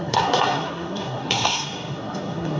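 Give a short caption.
A few clicks and knocks as the blender lid is pressed on.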